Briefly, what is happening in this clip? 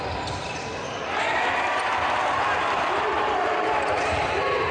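Basketball bouncing on a hardwood court during play, with players and spectators shouting.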